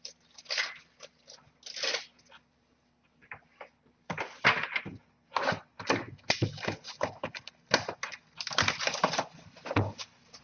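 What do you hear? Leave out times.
Packaging of trading-card boxes and packs being handled and torn open: irregular bursts of rustling, crinkling and tearing.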